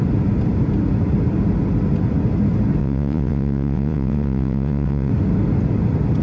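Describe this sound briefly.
Boeing 737-900 cabin noise on approach, heard from a window seat by the wing: a steady low roar of the engines and rushing air past the extended flaps.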